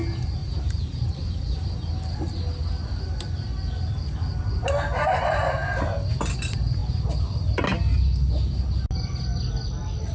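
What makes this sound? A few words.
rooster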